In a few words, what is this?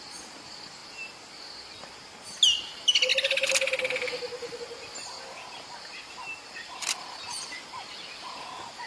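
bird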